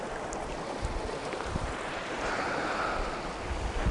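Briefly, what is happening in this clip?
Rushing stream water, a steady loud rush, with a few low thumps.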